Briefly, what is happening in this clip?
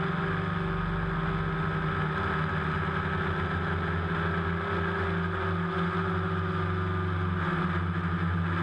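DJI Phantom quadcopter's motors and propellers buzzing steadily in flight, picked up by the GoPro mounted on the drone.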